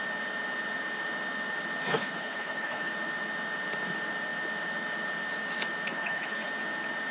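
Steady hiss of the recording microphone's background noise with a constant thin high tone running through it, broken by a faint click about two seconds in and a short run of faint ticks near six seconds.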